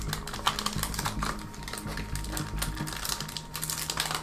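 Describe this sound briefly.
A baseball card pack's wrapper being peeled and torn open by hand: an irregular run of small crackles and crinkles.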